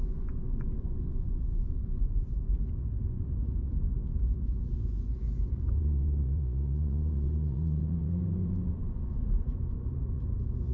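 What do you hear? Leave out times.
Cabin sound of a 2022 Mini Cooper S (F56) being driven, its 2.0-litre turbocharged four-cylinder running under steady cruise with a low tyre and road rumble.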